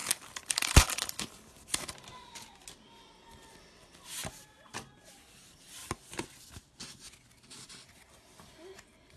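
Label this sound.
booster pack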